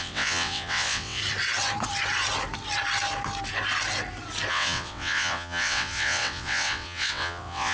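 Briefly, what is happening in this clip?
Metal spoon scraping and stirring a thick, gummy homemade kaşar cheese mass against the sides and bottom of a stainless steel pot, in quick repeated strokes with small clicks of the spoon on the metal.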